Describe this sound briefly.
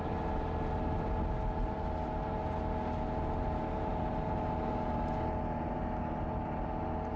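Campervan engine and road noise heard from inside the cab while driving at a steady speed on a wet road: a low rumble with a steady whine over it.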